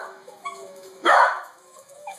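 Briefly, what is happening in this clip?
A recording of wolves howling: long overlapping howls that glide slowly up and down.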